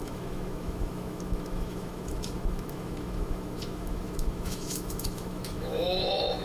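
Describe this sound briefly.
A lime being squeezed by hand over a bowl of cut papaya: small wet squelches and clicks over a steady low hum.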